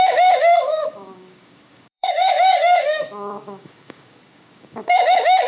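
A Barbary (ringneck) dove gives its rolling laughing call three times. Each call is a quick run of short repeated notes, about eight a second, and each lasts just over a second, with the calls about two and a half seconds apart.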